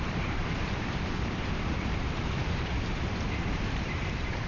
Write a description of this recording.
water pushes small ice sheets against the "ice edge" of a frozen cove of the havel river and strong wind blows small pieces of ice over the ice of the cove, the city, the country & me: march 24, 2013